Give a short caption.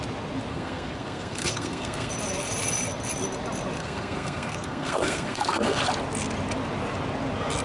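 Water lapping and sloshing against a canoe.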